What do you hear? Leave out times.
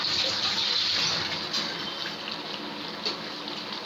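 Prawn gravy simmering in a kadai on a gas burner.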